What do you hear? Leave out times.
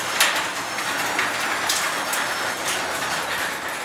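LiftMaster belt-drive garage door opener running as the sectional door opens along its overhead tracks: a steady whir with scattered clicks and rattles from the door's rollers.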